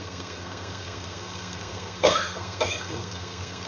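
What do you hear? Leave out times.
Masala and stuffed tinda simmering in a pan, a low steady sizzle under a steady hum.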